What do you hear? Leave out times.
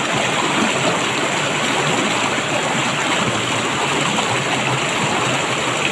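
Shallow stream rushing and splashing over rocks close by, below a small waterfall: a steady, loud rush of water.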